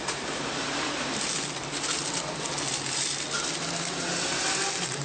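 Thin plastic bags and bubble wrap crinkling as a hand rummages through bagged toy figures and lifts one, with a steady low hum behind.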